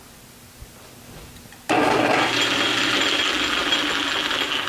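A metal lathe switched on about two seconds in, then running steadily, its spindle and exposed change gears whirring with a metallic rattle.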